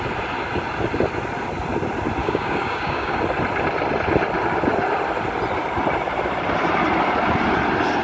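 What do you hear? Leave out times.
Boeing 777-300ER's GE90 turbofan engines heard from a distance as the airliner climbs away after takeoff.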